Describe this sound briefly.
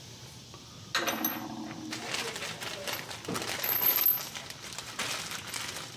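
Small metal parts clinking and clattering against a hard surface as they are handled and set down, with rustling between the clinks.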